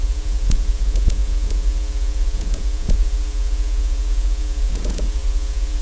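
Loud, steady electrical mains hum with a buzzing row of overtones above it, broken by scattered clicks and crackles.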